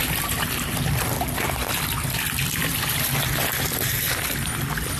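A dog wading through shallow creek water, its paws splashing and sloshing in irregular steps.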